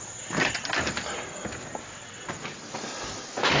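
Pella glass patio door being opened and shut: a few latch and handle clicks in the first second, then a louder swish and bump near the end as it closes.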